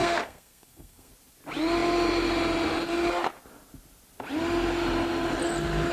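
Cordless drill boring screw holes through a wooden cabinet side panel: three runs of a steady whine, each about one and a half to two seconds long, rising in pitch as the motor spins up.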